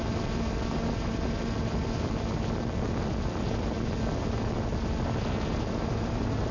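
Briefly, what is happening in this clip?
3DR Solo quadcopter's motors and propellers humming steadily in flight, with wind noise on the microphone.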